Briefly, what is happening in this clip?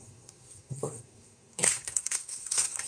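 A deck of tarot cards being shuffled by hand: bursts of cards rustling and snapping against each other, in clusters with short pauses between.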